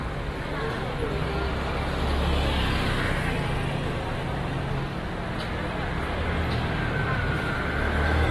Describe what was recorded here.
Walk through the market, The sound of the vendor, Traffic sound, sound of the birds